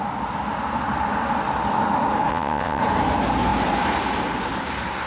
Soundscapes > Urban
A car driving by in Hervanta, Tampere. Some wind may be heard in the background. The sound was recorded using a Samsung Galaxy A25 phone